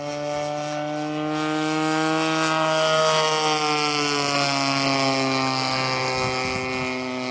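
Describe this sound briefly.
The DLE 35cc single-cylinder two-stroke petrol engine and propeller of a radio-controlled Spitfire model in flight, a steady engine drone.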